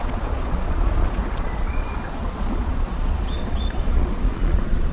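Steady rush of a small stream's flowing water, with a few short, thin bird chirps about two seconds in and several more between three and four seconds.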